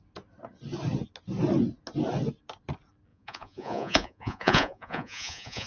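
Paper trimmer's blade carriage sliding along its rail in several short strokes as black cardstock is scored, with sharp plastic clicks. Cardstock rustles near the end as the sheet is lifted and turned.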